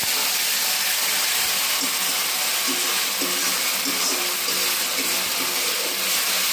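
Sliced onions and ground masala sizzling in hot oil in a steel kadhai while being stirred with a spatula: a steady frying hiss.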